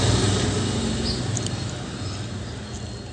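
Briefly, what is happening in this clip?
Loud rumble of a passing heavy vehicle.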